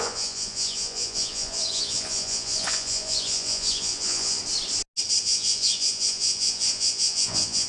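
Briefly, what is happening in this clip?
Cicadas buzzing in chorus: a steady, high-pitched drone with a fast, even pulse.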